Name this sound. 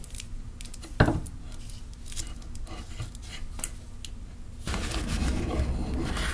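sandpaper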